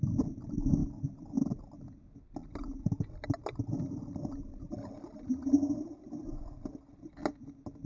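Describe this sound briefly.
Water churned by an Entlebucher mountain dog's paddling legs, recorded underwater through a camera's waterproof housing: muffled, irregular low knocks and churning with bubbling.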